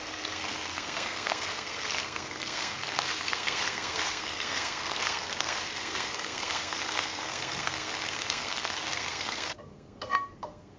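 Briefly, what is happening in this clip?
Liver and garlic chives sizzling and crackling in a frying pan as they are stir-fried in oyster sauce.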